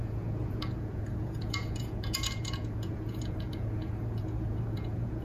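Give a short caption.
Light clinks and taps of a double-walled glass mug and its stainless-steel tea infuser being handled, over a steady low hum.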